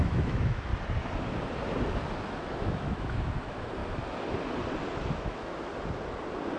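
Ocean swell surging and washing over a rock ledge, the surf breaking white against the rocks in repeated surges, with wind buffeting the microphone.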